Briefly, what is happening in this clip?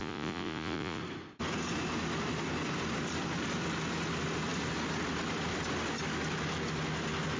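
Tracked Yanmar rice combine harvester running steadily under load as it cuts and threshes rice: a continuous diesel engine drone with the clatter of the machinery.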